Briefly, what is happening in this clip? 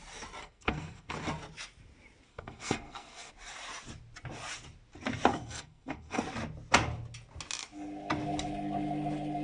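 Irregular scraping, rubbing and knocking of hands handling the washing machine's plastic detergent drawer and a cloth.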